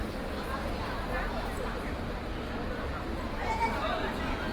Tamkang University, New Taipei City - Swimming Competition
Swimming Competition, Elementary school swim race, Sitting in the audience of parents and children, Binaural recordings, Zoom H6+ Soundman OKM II